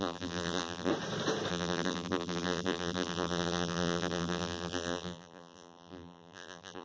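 Sewing machine stitching a seam: a fast, even run of needle strokes that starts just after the beginning and stops about five seconds in, followed by a few faint clicks.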